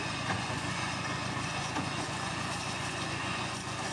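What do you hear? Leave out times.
Off-road vehicle engine running steadily with a constant low hum.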